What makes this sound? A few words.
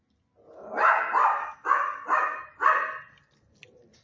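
dog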